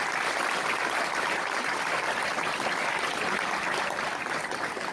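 Audience applauding, many hands clapping at once, dying down near the end.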